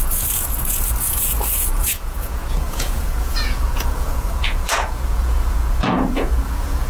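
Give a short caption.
Fingers rubbing and scratching through wet hair on the scalp during a salon hair wash: runs of quick scratchy rustles, with a few sharper clicks and a steady low hum underneath.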